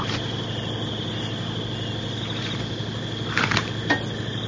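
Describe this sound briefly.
A night chorus of crickets and other insects trilling steadily at several pitches, over a steady low hum. A few short clicks and knocks stand out now and then.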